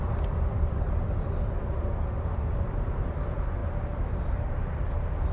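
Steady rumble of interstate highway traffic, with a faint steady hum above it.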